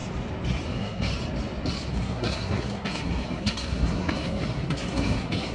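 Heavily loaded flat wagons of a freight train rolling past close by, with a steady low rumble and the wheels clattering over rail joints about every half second.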